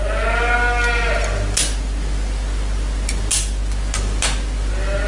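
Arc welder humming steadily, with a few short sharp cracks as the arc is struck to lay a small tack blob on a steel screwdriver shaft. A drawn-out call whose pitch rises then falls sounds about a second in.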